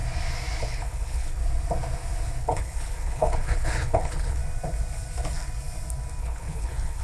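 A few soft, scattered clicks and light rustling over a steady low hum, with no speech.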